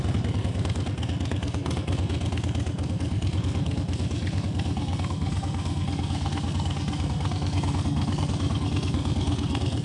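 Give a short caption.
Harley-Davidson Twin Cam 88 V-twin engine of a 2005 Dyna Wide Glide running at a steady idle, its firing pulses even and unchanging.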